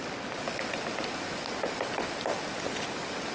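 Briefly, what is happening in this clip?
Woodpecker pecking and picking at the bark of a dead tree while foraging.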